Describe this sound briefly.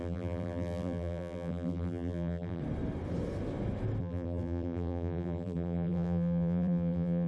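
Mitsubishi Pajero Mini's 660 cc four-cylinder engine heard from inside the cabin, pulling and rising in pitch as the car gathers speed on a snowy road.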